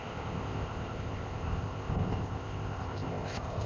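Running noise of a Keihan 8000 series electric train heard from inside the passenger car: a steady low rumble of wheels on rail, swelling briefly about halfway through.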